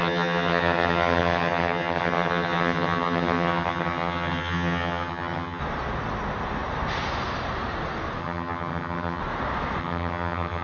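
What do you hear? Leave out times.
Road and traffic noise on a ride aboard a small motor scooter in city traffic, with cars and other vehicles passing and engine hum rising and falling.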